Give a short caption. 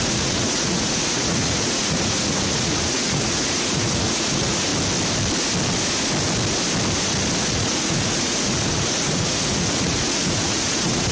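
Massed snare drums and bass drums (tambores and bombos) all beating together in a dense, steady rumble that overloads the phone's microphone. This is the Rompida de la Hora, the 'breaking of the hour' that opens the Holy Week drumming.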